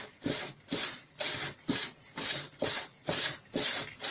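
A hand stirring dry flour with salt and sugar in a plastic bowl: rhythmic swishing strokes, about two a second.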